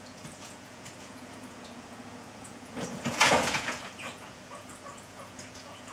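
A cat's paws scrabbling and skidding on a wooden floor as it pounces on a laser dot, in one brief scratchy flurry about three seconds in, over a steady low hum.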